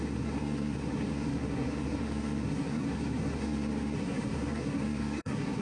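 Fishing boat's engine running steadily, an even drone that cuts out for an instant about five seconds in.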